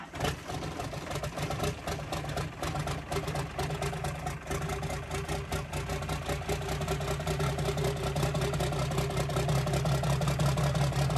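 Cummins 12-valve inline-six diesel in a Jeep running at idle through a hood-mounted exhaust stack, with a fast, even firing rhythm that grows slightly louder toward the end.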